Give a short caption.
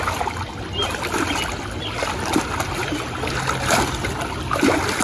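Pool water sloshing and splashing as a kickboard is pushed through it to make waves and a person wades through waist-deep water, with irregular small splashes.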